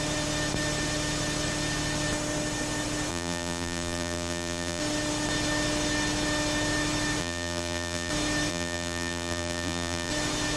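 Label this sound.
hum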